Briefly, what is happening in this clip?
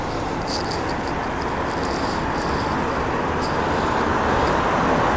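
Steady background noise of a city street at night.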